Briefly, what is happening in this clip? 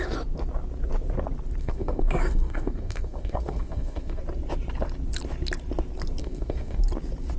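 Close-miked chewing and biting: lasagna and a green pepper being eaten, with a steady run of wet mouth clicks and smacks.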